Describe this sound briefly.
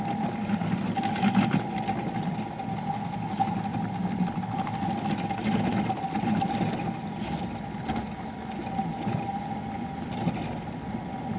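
Sunrise Seto sleeper train running, heard inside the compartment: a steady low rumble under a constant hum. Now and then there are soft rustles and creases of origami paper being folded.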